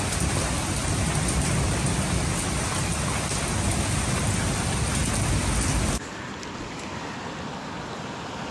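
Loud, steady rush of river water with a low rumble. About six seconds in it drops suddenly to a quieter, duller flow.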